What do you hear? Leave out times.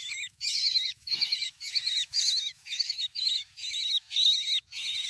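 Young myna calling over and over.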